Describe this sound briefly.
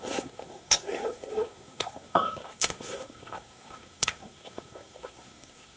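Close-miked eating sounds of a person chewing spicy braised chicken with wide glass noodles and rice: irregular wet mouth smacks and chewing, with scattered sharp clicks.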